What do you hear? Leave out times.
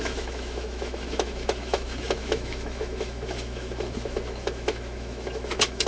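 Irregular small clicks, taps and rubbing of hands working on a record player's tone arm and its new phono cartridge.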